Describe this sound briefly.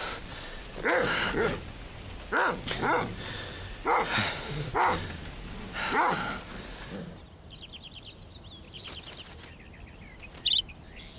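A dog barking, a run of about eight short barks.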